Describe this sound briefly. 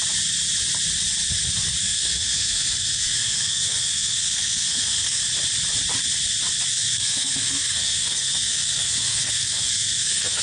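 Steady, high-pitched outdoor insect chorus that drones without a break, over a low steady rumble.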